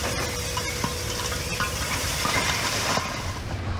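Loose waste tipping out of a raised telehandler bucket into a trailer: a crackling clatter of falling debris that thins out about three seconds in, over the machine's diesel engine running.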